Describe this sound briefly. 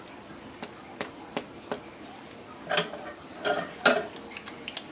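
Spatula stirring a thick grated cassava and coconut batter in a glass mixing bowl: irregular soft clicks and knocks as it strikes the bowl.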